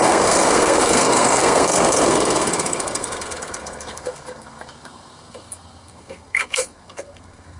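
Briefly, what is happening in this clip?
Scotts (John Deere-built) walk-behind lawn mower's small single-cylinder engine running.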